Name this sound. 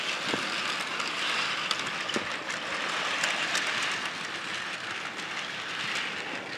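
model train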